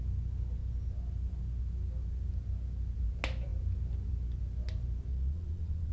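A few small sharp clicks from hands working alarm wiring, handling wire and resistor leads, over a steady low hum. The loudest click comes about three and a half seconds in and a fainter one a second or so later.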